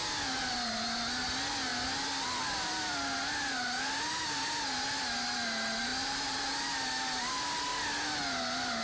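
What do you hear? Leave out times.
A racing-style FPV drone's motors and propellers whining loudly and continuously, the pitch wavering up and down as the throttle changes.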